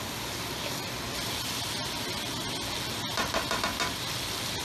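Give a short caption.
Spiced chicken, potatoes, onions and freshly added chopped tomatoes frying in a nonstick wok: a steady sizzle while a spatula stirs.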